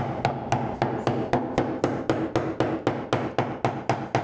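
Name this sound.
mallet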